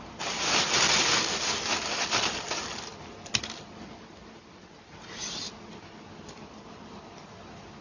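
A hard-boiled egg's shell being cracked and rubbed by hand: dense crackling for about two and a half seconds, then a single sharp click and a brief rustle.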